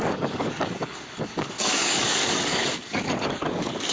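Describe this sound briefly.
KAMAZ truck's diesel engine running under load as the truck, broken through river ice, works to drive out through the ice and water.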